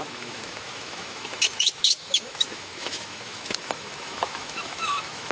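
Baby monkey giving a quick cluster of short, high-pitched squeaks about one and a half seconds in and a fainter one near the end, among scattered clicks.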